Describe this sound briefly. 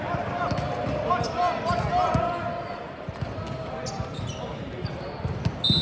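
Indoor volleyball game in a large echoing hall: players shouting and calling to each other, the volleyball being hit and bouncing on the court with sharp knocks, and brief high squeaks of shoes on the court floor.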